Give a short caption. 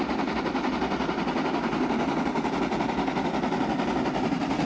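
Southern Railway N15 'King Arthur' class steam locomotive 30777 Sir Lamiel approaching at speed and working hard up a gradient, a good thrash.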